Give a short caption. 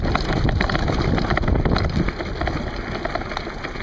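Mountain bike tyres crunching and rattling over a loose, rocky trail, a dense stream of small clicks over a low rumble.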